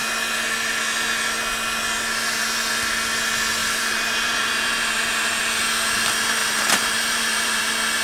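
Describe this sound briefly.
Porter-Cable electric heat gun running steadily: an even rush of blown air over a low steady hum, heating a small lead jig head for powder painting.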